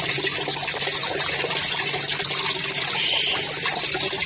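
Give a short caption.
Steady rush of water in a koi pond, with a few short splashes as koi feed on floating pellets at the surface, over a faint steady low hum.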